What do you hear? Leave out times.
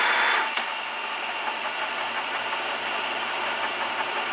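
Jarbe F2-CM universal milling machine running its table power feed along the X axis, a steady gear drone.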